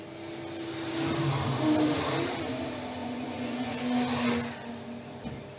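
A motor vehicle passing by, swelling up and fading away over about five seconds, its engine tone dropping in pitch as it goes.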